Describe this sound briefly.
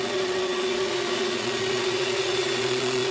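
2005 Hoover WindTunnel S3630 canister vacuum cleaner running, its motorised power nozzle pushed across carpet: a steady motor whine over rushing air, with a lower tone that wavers slightly now and then.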